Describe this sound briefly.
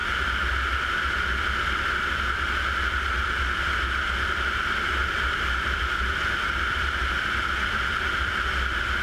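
TP 100 turboprop engine and propeller running steadily in cruise flight, heard from a camera on the wing: a constant high whine over a low rumble, unchanging throughout.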